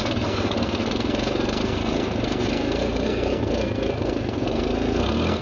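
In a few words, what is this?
ATV engine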